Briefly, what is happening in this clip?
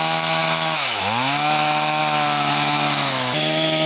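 Stihl chainsaw cutting through a log.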